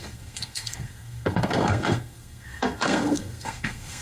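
Handling noises from work in a car's front trunk: a few light clicks, a short clatter about one and a half seconds in, and a sharp knock followed by more clatter about three seconds in.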